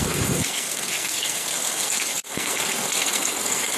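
Heavy rain falling on a wet paved courtyard: a steady hiss of downpour, with a brief break about two and a half seconds in.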